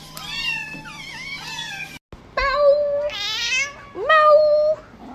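High, gliding kitten mews. After a cut, a cat meows several times in a row, some calls held level and some rising or warbling.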